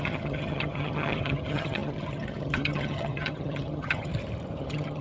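Water splashing and sloshing around a boat's bamboo outrigger as a boy wades beside it, with a few small sharp splashes and wind rumbling on the microphone.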